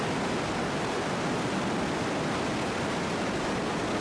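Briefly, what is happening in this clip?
Steady rush of falling and fast-flowing mountain water from waterfalls and a rocky river.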